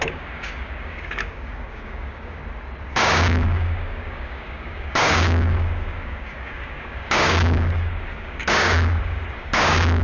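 Gunshots at an indoor shooting range fired from other lanes: five sharp, very loud reports spaced one to two seconds apart, with a sixth at the very end. Each shot rings on in the enclosed range. A few faint small clicks come before the first shot.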